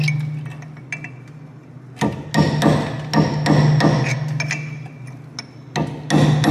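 Hammer striking a chisel against the front wheel hub's steel dust cap to knock it off: sharp metal-on-metal blows in quick clusters, each with a short ring, and a brief lull about half a second in.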